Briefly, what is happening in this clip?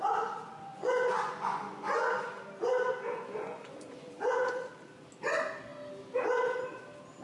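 Many kennelled shelter dogs barking over and over, several at once, in sharp, short barks that keep coming with hardly a break.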